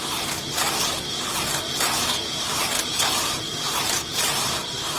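Handmade saw blades rasping back and forth through a log, in even strokes of about two a second.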